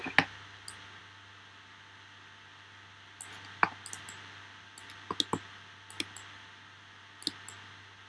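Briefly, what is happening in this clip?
Computer mouse and keyboard clicks.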